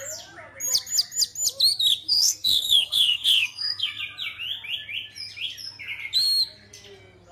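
Orange-headed thrush (anis merah) singing a fast, loud run of varied whistled phrases, mostly quick downward-sliding notes repeated in series, which dies away near the end. A faint steady low hum lies underneath.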